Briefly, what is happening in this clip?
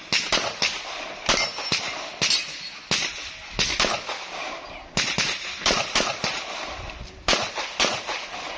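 Pistol shots fired in quick succession, over a dozen sharp cracks with short gaps between strings, some fired close together in pairs.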